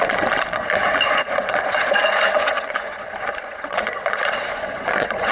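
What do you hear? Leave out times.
Mountain bike ridden fast down a bumpy dirt trail: steady tyre and wind rush with frequent sharp knocks and rattles from the bike over roots and bumps, and a couple of short high rings.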